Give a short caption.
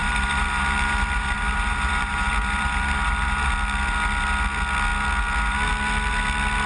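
Electric motor and propeller of a radio-controlled Cessna 185 floatplane, heard close up from on board, running steadily while it taxis on the water.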